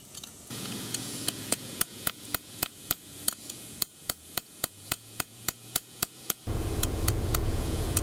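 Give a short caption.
Hammer striking a red-hot file blade laid on a rock used as an anvil, forging the point.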